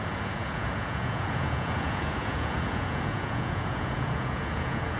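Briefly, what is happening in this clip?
Steady road traffic on a busy multi-lane avenue, cars and trucks passing.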